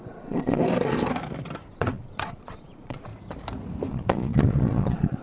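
Hard stunt-scooter wheels rolling over the concrete of a skatepark, with a string of sharp clacks and knocks. A low rolling rumble grows near the end as the rider comes in toward the ramp.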